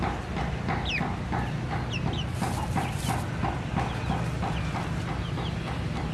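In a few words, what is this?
chicken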